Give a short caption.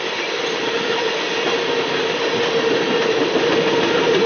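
Freight train tank cars rolling past, their wheels running over the rails, with a steady whine under the rumble.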